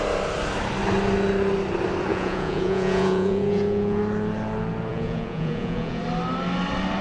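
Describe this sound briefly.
Sports car engines on track at high revs, the pitch climbing under acceleration and dropping back through gear changes and downshifts, over and over.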